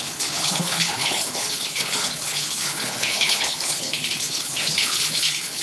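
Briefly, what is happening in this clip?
Bathtub spout running a steady stream of cold water onto the tub floor and down the drain, splashing with an even hiss. The water is flushing sulfuric-acid drain cleaner through a slow, clogged tub drain.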